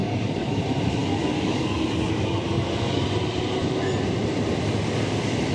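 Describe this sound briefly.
JR West 207 series electric train pulling away, its motors whining in several tones that rise steadily in pitch as it gathers speed over a heavy rumble of wheels on rail.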